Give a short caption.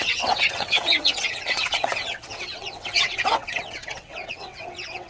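A flock of Aseel chicks peeping continuously in a high, busy chorus while they are given feed, with a hen clucking now and then.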